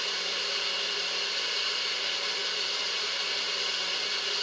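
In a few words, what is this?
blender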